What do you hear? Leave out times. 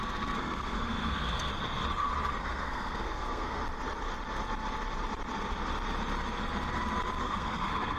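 Racing kart engine at speed, heard from on board with a heavy low rumble underneath.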